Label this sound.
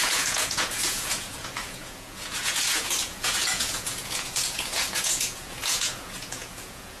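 plastic packaging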